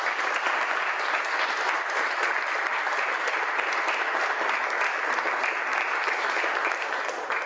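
Audience applauding steadily, stopping shortly before the end.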